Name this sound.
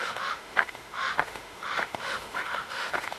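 crow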